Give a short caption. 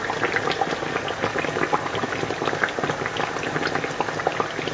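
Hot frying oil bubbling and crackling softly around pizza fritta dough in a shallow pan, with scattered light clicks.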